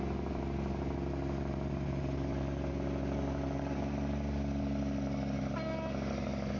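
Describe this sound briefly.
Diesel engine of a laden river cargo barge running under way as it passes close by.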